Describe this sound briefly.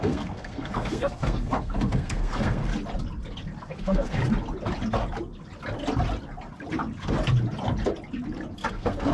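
Small waves lapping and slapping irregularly against a small boat's hull, with wind rumbling on the microphone.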